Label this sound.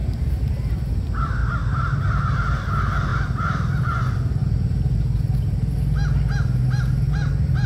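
animal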